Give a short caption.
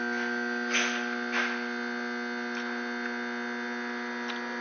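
A steady electrical-sounding hum, even and unchanging, with a buzzy stack of overtones, and scattered light clicks and taps over it.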